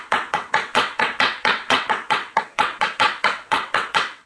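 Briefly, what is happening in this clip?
Pencil point stabbed rapidly onto a tabletop between spread fingers in the knife game: fast runs of sharp taps, broken by short pauses.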